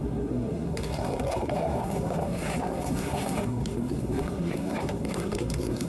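Soft scraping and light clicks of chopped onion and garlic being added by a gloved hand into a bowl of ground beef and celery, over a faint steady hum.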